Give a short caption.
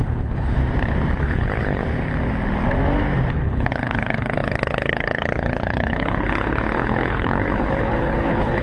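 Polaris Sportsman 570 utility quad's single-cylinder engine running hard under racing load, its revs rising and falling with the throttle, with occasional knocks from the machine over bumps.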